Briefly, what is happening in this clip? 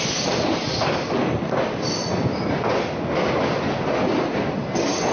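Moving train: a steady rattle and clatter, with high squeals coming and going throughout.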